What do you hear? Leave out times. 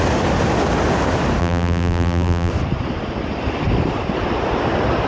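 Ocean surf washing onto a sandy beach, with wind rumbling on the microphone.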